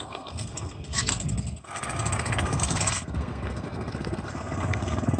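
Stunt scooter wheels rolling over asphalt and paving, a steady rough rumble with a hiss on top that eases a little past two and a half seconds in.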